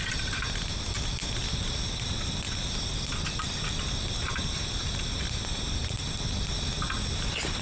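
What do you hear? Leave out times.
Crickets chirring steadily at night in several high, even tones.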